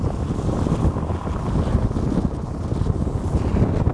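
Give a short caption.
Steady wind buffeting on the microphone of a camera carried on a moving car, a continuous rumble with hiss above it.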